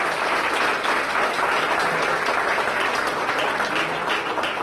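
Audience applauding steadily, many hands clapping at once, gradually easing off toward the end.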